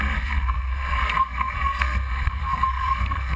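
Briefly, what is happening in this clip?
Drive and tracks of a homemade radio-controlled tracked vehicle running, heard from a camera on its hull: a steady low rumble with a whine on top.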